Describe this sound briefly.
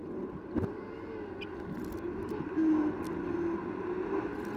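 A car driving, heard from inside the cabin.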